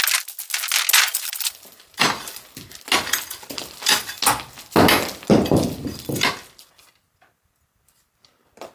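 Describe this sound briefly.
Mattock chopping and scraping into packed earth and brick rubble, in uneven bursts of strikes with pieces of rubble clinking and clattering as they fall.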